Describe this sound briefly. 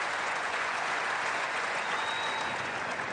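Crowd in the stands applauding, a dense, steady clapping without a break.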